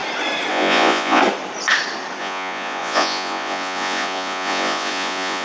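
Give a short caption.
A few sharp crackles and clicks of a thin plastic water bottle being gripped and handled by a macaque.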